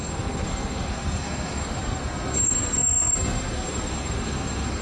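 Steady low rumbling background noise on an open airport apron, with a brief louder swell about two and a half seconds in.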